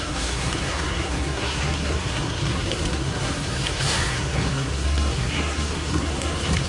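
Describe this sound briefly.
Thick vegetable bhaji sizzling in a nonstick pan as a spatula stirs and mashes it, with a few sharper scrapes of the spatula against the pan, over a low steady hum.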